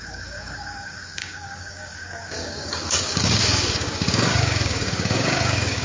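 Night-time outdoor ambience: at first a faint steady insect trill with a single click, then, from about two and a half seconds in after a sharp click, louder mixed background noise with indistinct voices.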